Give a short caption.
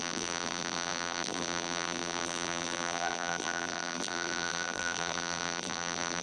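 A garden hoe striking and scraping into dry soil, several separate chops at uneven intervals, over a steady high-pitched chirring of insects.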